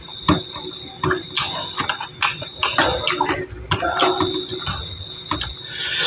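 Close eating sounds of a person chewing and slurping fried instant noodles, with irregular small clicks of mouth noises and a metal spoon.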